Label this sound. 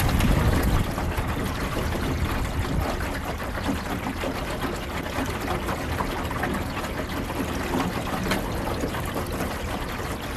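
water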